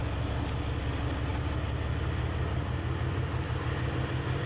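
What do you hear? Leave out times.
Diesel-electric freight locomotives passing close at low speed, their engines running with a steady low drone.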